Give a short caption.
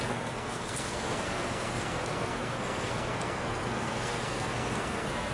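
Steady rush of fast, churning river water below Conowingo Dam's discharge, with a low steady hum underneath.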